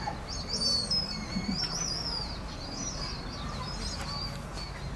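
Small birds chirping and twittering continuously, many quick, high, thin calls one after another over a steady low background hum.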